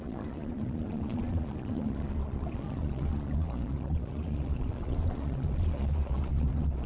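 Wind buffeting the microphone in a steady low rumble, with a faint steady low hum underneath that fades in and out.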